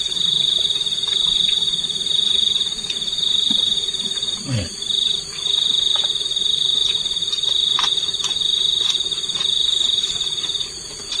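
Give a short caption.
Crickets chirping: a high, shrill trill that comes in short bursts one after another, with a couple of brief pauses. Faint clicks from the campers' eating are heard under it.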